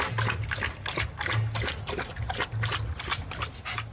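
Rottweiler lapping water from a stainless steel bowl, with a rhythmic run of wet laps and splashes.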